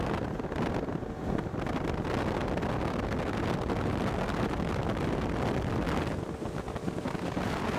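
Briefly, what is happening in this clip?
Motorboat under way at speed: a steady engine drone over the rush of water along the hull, with wind buffeting the microphone.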